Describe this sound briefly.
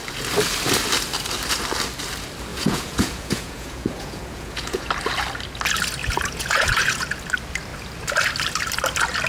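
Water sloshing and trickling as a raw pork leg is rubbed and rinsed by hand in shallow stream water, in repeated uneven splashes.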